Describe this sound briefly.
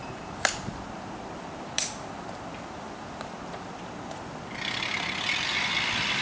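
Two sharp clicks of a Tomb guard's hard-soled shoes on the stone plaza.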